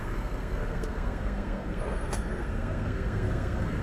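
Street traffic: cars passing on the avenue, a steady low rumble of engines and tyres, with a faint click about two seconds in.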